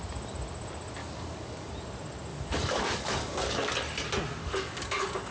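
A quick run of sharp clattering knocks and rattles from hard objects, starting about halfway through and loudest near the start of the run.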